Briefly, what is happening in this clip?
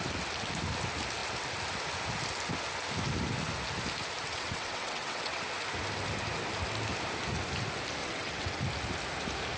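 Heavy rain falling steadily, an even hiss of rain on the ground, road and roofs. A few low rumbling surges come and go over it.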